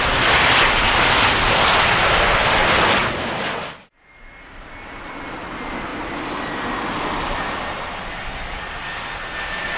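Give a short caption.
Boeing 737-800 jet engines spooling up on the runway for the takeoff roll: a whine rises and levels into a steady high tone over a heavy rumble. After a sudden cut, a 737 passes on final approach with a rushing jet noise and whines climbing in pitch.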